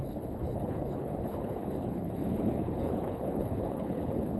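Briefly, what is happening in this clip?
Airflow of paraglider flight buffeting a foot-mounted GoPro Hero2's microphone.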